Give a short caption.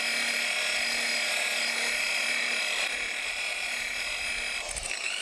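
Electric rotary polisher with a foam buffing pad running on a wheel's fresh 2K clear coat, cutting it back with rubbing compound to a gloss.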